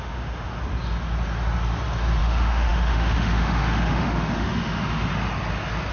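A road vehicle passing by: a low rumble with a rushing hiss that swells to its loudest about halfway through, then fades away.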